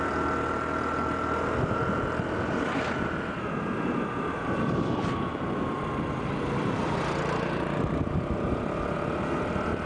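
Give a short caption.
Motor scooter riding along a road: its small engine running over wind and road noise, the engine note slowly rising and falling with speed.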